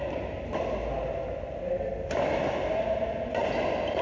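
Badminton racquets striking the shuttlecock in a rally: four sharp hits at uneven intervals, the middle two the loudest.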